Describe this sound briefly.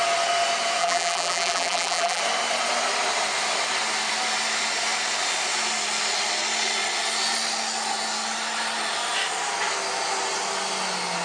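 Model railway train running on the layout: a steady electric-motor whine whose pitch drifts slightly.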